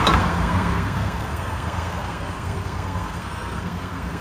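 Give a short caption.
A few light metal clinks as a motorcycle crankshaft assembly is handled and lifted off a press bed, over a steady low hum.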